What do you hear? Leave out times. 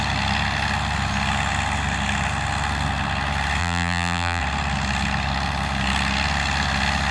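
Vintage tractor engine running steadily under load, pulling a small square baler through a hay windrow.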